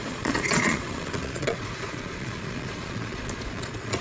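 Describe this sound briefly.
Wire balloon whisk stirring chocolate chips into heavy cream in a glass bowl as they melt into ganache, its wires clicking and scraping against the glass.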